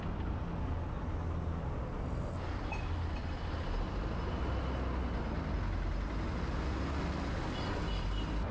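City bus running along the road, heard from aboard: a steady low engine rumble mixed with road noise.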